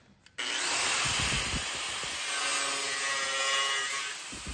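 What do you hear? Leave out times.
Angle grinder with a thin cutoff wheel cutting along a crack in an aluminum water tank, opening the crack up for re-welding.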